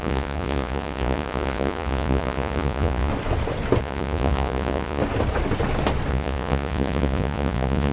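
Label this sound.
rain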